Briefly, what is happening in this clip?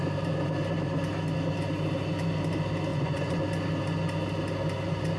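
Machine-embroidery machine running with a steady motor hum and faint scattered ticks.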